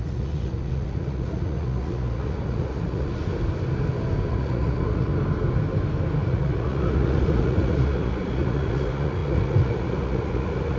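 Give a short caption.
GT6M low-floor tram running, its traction drive giving a low hum that grows gradually louder.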